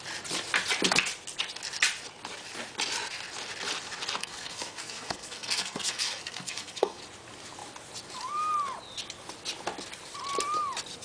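Kittens scrabbling on the cardboard floor of a box while a dog licks them: a run of soft scratches and clicks. Late on come two short kitten mews, each rising and then falling in pitch.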